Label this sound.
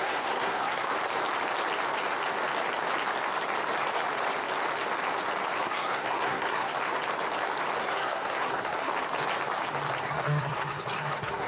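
applause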